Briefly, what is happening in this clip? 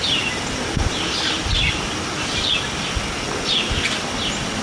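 Small birds chirping over and over in short, quick high notes, over a steady hiss, with a few soft low thumps.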